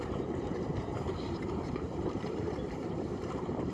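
Steady, even low rumble of boat motor and churning water alongside a dock, with a few faint clinks.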